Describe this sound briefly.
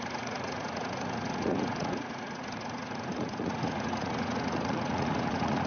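Vintage International tractor engine running under load while ploughing.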